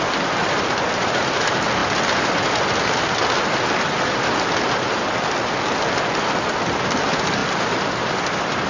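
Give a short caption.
Soft, steady rain: an even hiss with faint scattered drop ticks.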